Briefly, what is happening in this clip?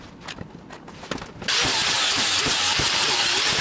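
Angle grinder with an abrasive disc grinding and smoothing a welded steel engine mount held in a vise, the motor's pitch wavering as the disc is pressed into the metal.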